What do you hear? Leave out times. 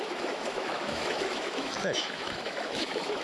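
Steady rush of a fast, shallow river flowing past the wader.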